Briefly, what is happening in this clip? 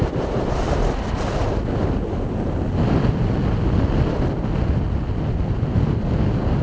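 Gale-force wind buffeting the microphone, a heavy low noise that rises and falls with the gusts, with surf breaking on the shore underneath.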